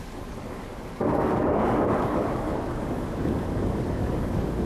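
A sudden burst of rushing, rumbling noise about a second in, dying away slowly over the next few seconds.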